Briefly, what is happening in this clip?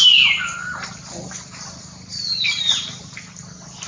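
Birds chirping in the tree canopy: short high calls that slide down in pitch, repeated several times.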